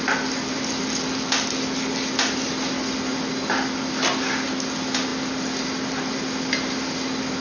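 A knife slicing boiled corned beef brisket on a plastic cutting board, with scattered light taps and clicks as the blade and a holding fork meet the board, over a steady low hum.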